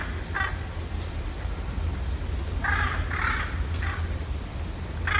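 A series of short, harsh, raspy animal calls, about seven in all, several coming in quick pairs, over a faint low rumble.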